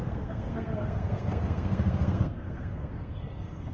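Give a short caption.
Outdoor background noise.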